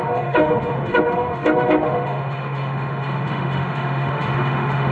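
Horn of a LORAM rail grinder sounding about five short blasts in the first two seconds, then the machine's steady engine hum and running noise as it approaches.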